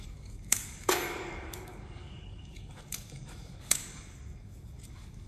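Small cut mirror-glass pieces clicking and clinking as they are handled and pressed into a wall mosaic: a few sharp ticks, one with a brief glassy ring, over a low steady hum.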